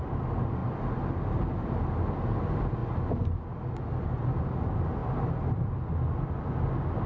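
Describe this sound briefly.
Steady road noise inside a car's cabin at highway speed, made up of tyre and engine noise and heaviest in the low range.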